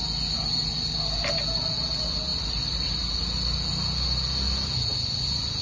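Steady high-pitched drone of insects chirring. A low rumble underneath fades out about four and a half seconds in.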